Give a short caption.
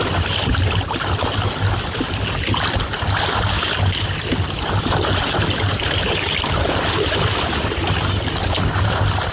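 Wind buffeting the microphone of a camera mounted on a stand-up paddleboard, over small waves lapping and splashing against the board.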